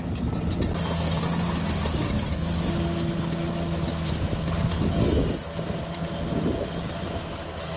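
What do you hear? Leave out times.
Heavy diesel engine of earthmoving machinery running steadily.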